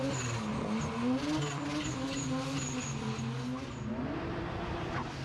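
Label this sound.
drift car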